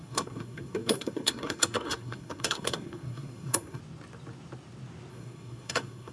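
Ratcheting box-end wrench clicking as it turns the hex nut that holds the new leather gasket and washers on a floor-pump piston. A quick run of clicks in the first three seconds, then a few single clicks a second or more apart.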